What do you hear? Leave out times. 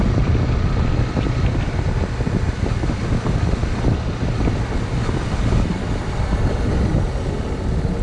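Zontes X1 350's liquid-cooled single-cylinder engine under way on a ride, its note rising and falling with the throttle, with wind buffeting the microphone.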